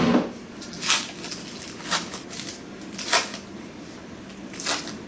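A knock at the start, then a few sharp crackles and rustles of thin plastic film as an individually wrapped cheese slice is peeled open.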